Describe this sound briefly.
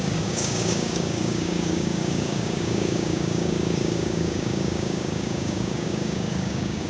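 Steady low rumble of an engine running.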